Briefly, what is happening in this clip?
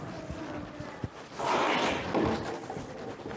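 Aluminium trays knocking and clattering as they are lifted and stacked.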